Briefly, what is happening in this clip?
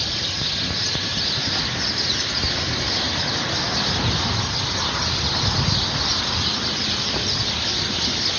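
A flock of birds chirping together in a tree: a dense, steady chatter of many overlapping high calls.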